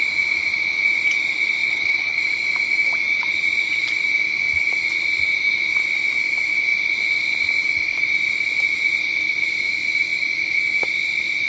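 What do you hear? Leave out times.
Steady chorus of night insects: one unbroken high-pitched trill.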